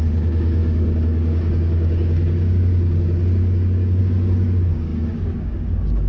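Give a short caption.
Pro Street Chevy Nova's engine running loud and deep at low cruising speed. Its note steps between a lower and a higher pitch a few times as the throttle changes.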